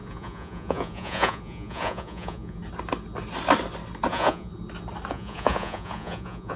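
A stack of trading cards handled by hand, the cards sliding and tapping against one another in a series of short, light clicks and rustles over a faint low hum.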